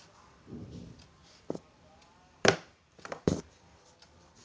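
A few sharp clicks and knocks of small hard objects being handled and set down, the loudest about halfway through and two more close together shortly after, with a faint voice in the background.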